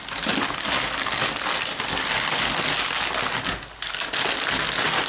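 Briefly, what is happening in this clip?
Plastic dog-treat pouches crinkling and rustling as they are handled in heaps, in two long stretches.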